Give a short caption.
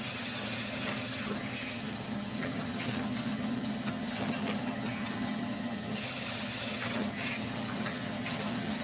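Hamrick Model 300 case packer with Soft-Set Assembly running, over a steady electrical hum.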